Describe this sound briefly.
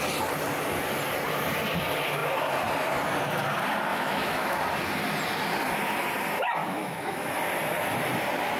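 A vacuum cleaner running with a steady hiss while puppies bite and chase its tube.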